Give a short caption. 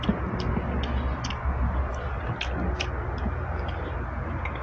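Eating by hand: scattered small clicks and ticks as fingers pick at fried fish, crab and rice, over a steady low hum.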